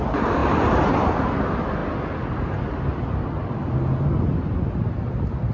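Road traffic noise from the freeway overhead and the road beside it: a steady low rumble, swelling as a vehicle passes about a second in.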